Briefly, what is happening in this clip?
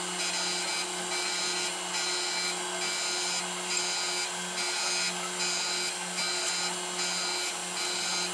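Taft-Peirce surface grinder running, its wheel grinding the steel vise jaws under flood coolant on a half-thousandth pass: a steady motor hum with a grinding hiss that pulses as the table moves back and forth.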